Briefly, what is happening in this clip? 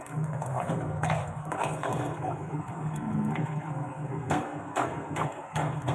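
A steel spoon scraping and knocking against a metal frying pan and a steel bowl as fried rice is scooped out of the oil and tipped into the bowl, giving a string of irregular metallic clinks and taps.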